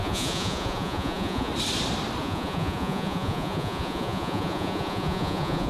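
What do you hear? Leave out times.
City traffic.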